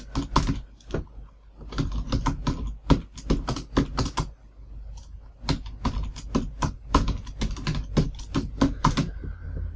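Computer keyboard typing in quick runs of keystrokes, pausing briefly about one and a half seconds in and again around four and a half seconds in.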